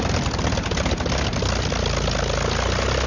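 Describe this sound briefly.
Aircraft engine starting with a few irregular coughs.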